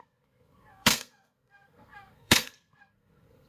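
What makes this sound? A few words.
airsoft pistol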